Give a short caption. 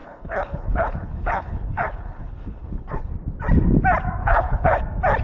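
Coyote hound baying on the track.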